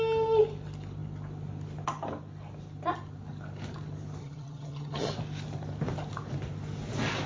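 Labradoodle whining: one long, high, steady note that stops about half a second in. After it, a few faint taps and soft breathy noises.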